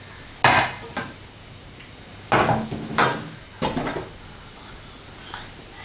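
Wooden broom knocking and clattering against a tiled floor in a few sharp knocks. The loudest comes a little under a second in, then several more from about two and a half to four seconds in.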